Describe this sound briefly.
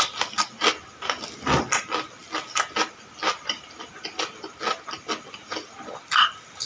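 A person chewing with the mouth close to the microphone, eating raw cucumber and fried omelette by hand, with many small irregular crunches.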